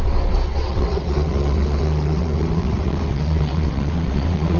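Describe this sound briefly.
Road traffic heard from a moving vehicle: a steady, loud engine drone and road noise.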